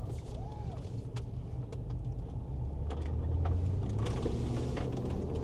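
Cabin hum of a Land Rover LR4 driven at low speed: steady engine and road noise that builds slightly about three seconds in, with a few light clicks.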